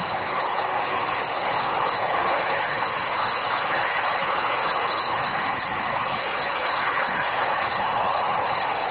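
Boeing 747-400's four jet engines running at taxi power: a steady rushing noise with a thin, steady high-pitched whine.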